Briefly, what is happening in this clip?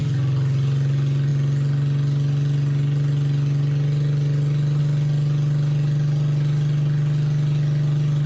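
Small red Honda gasoline engine running just after a cold start on choke.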